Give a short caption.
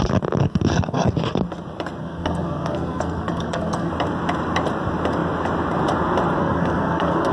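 Water dripping from the balcony above, the drops tapping irregularly on a window sill and a cut-off plastic bottle, over a steady background hiss.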